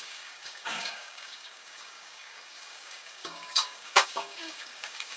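Food sizzling steadily in a pan over a wood fire, with a few sharp clinks and knocks, the loudest about three and a half seconds in.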